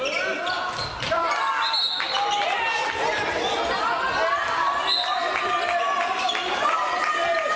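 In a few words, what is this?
handball game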